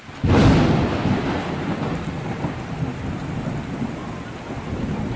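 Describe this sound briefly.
Heavy rain pouring steadily, broken by two loud thunderclaps.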